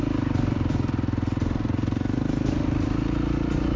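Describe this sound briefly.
Race quad's engine revving up and running steadily under throttle as it pulls away.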